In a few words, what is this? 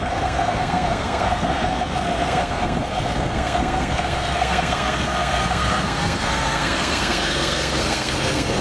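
vehicle engine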